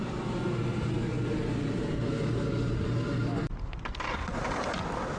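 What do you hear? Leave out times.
Skateboard wheels rolling over rough asphalt with a steady low rumble, broken now and then by sharp clacks of boards popping and landing.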